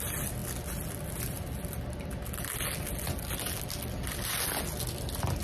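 Thin clear plastic wrapping crinkling and tearing as it is pulled off a rolled canvas, in several short bursts, the loudest about four and a half seconds in, then scrunched up in the hands near the end.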